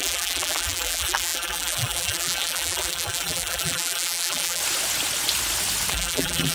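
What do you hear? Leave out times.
Steady rush of monsoon waterfalls streaming and splashing down a rock face.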